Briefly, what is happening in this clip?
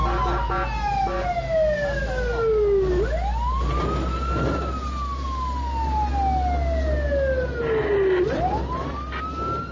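Fire engine siren wailing, heard from inside the cab.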